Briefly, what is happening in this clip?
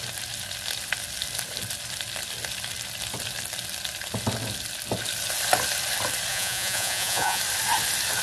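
Ground spice paste with lemongrass and lime leaves sizzling in hot oil in a saucepan, being sautéed until fragrant.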